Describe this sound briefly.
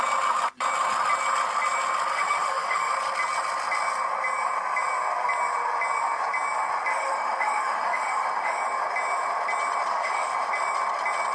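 Model-train sound decoder playing a diesel switcher's engine through a tiny sugar cube speaker in an HO-scale SW1500.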